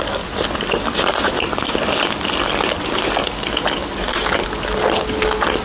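A person chewing sushi rolls close to the microphone, with many short, irregular mouth clicks.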